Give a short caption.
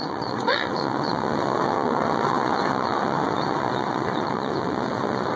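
Mallard ducklings peeping: short, high, thin cheeps scattered through.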